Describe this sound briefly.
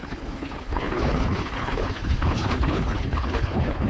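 Wind buffeting the camera's microphone and a mountain bike's tyres and frame rattling over dirt and roots while descending a forest trail at speed.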